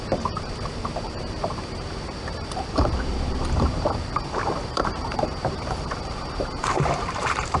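Small knocks and handling noises on a bass boat deck, with a dull low thump about three seconds in and a sharp click a couple of seconds later. Near the end a small bass is tossed back and splashes into the water, the loudest sound.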